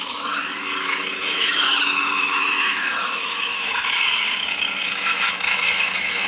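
Lightsaber hum from a Proffie V2 sound board through a 28 mm speaker, with swing sounds that swell and fade as the lit blade is moved.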